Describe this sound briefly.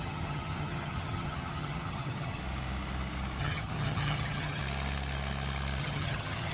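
Tractor diesel engine running steadily under heavy load while hauling two loaded sugarcane trailers. The note is deep and even.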